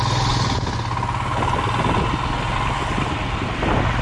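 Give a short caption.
Royal Enfield Himalayan's single-cylinder engine running steadily under way on a dirt lane, with road and wind noise.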